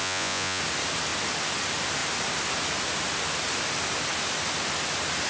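Steady background hiss with no distinct sounds in it.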